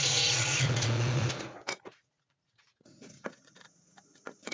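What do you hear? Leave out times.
Table saw with a sliding crosscut sled running in two spells, with short, harsher bursts as the blade cuts through thin strips of wood.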